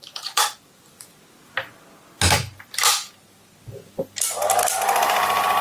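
A few knocks as a reel-to-reel film projector is handled and set down, then a switch clicks about four seconds in and the projector starts running with a steady whir and a fast clatter of its film mechanism.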